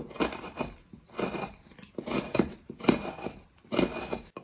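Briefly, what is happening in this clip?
Hand carving gouge cutting shavings from a hard wild cherry wood block.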